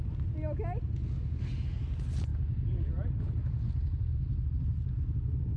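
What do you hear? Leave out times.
Dirt bike engine running on a rough gravel trail, heard from the rider's helmet camera as a steady low rumble mixed with wind on the microphone, with scattered knocks throughout.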